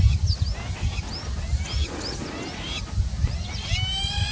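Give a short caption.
Bird calls.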